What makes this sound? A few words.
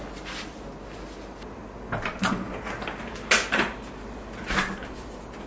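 person moving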